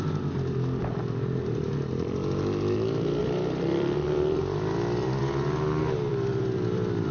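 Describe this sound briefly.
Small pit bike engine running hard, its pitch rising and falling over and over as the throttle is opened and closed while riding a dirt trail.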